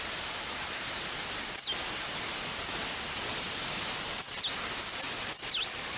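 Angle grinder cutting expanded steel mesh: a steady, hissing grind. Its high whine dips sharply in pitch and climbs back about four times.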